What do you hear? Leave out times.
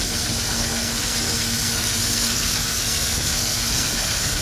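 Shelled corn pouring from an unloading auger into a steel truck bed: a dense, steady hiss and rattle of kernels over the steady drone of the harvesting machine's engine and auger.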